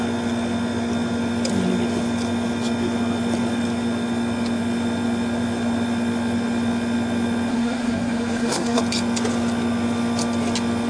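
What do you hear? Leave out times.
Steady hum of a running air-conditioning condensing unit, with a few light clicks of a screwdriver on the metal contactor parts.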